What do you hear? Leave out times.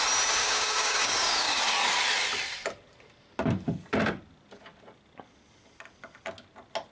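Electric drill with a large triangular-tipped wood bit boring through a soft plastic bottle bottom.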